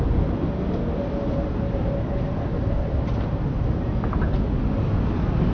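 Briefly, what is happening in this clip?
City street ambience: a steady rumble of traffic.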